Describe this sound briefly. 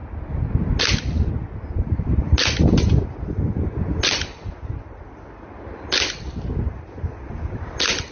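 Glock 17 Gen 4 CO2 blowback BB pistol firing steel BBs.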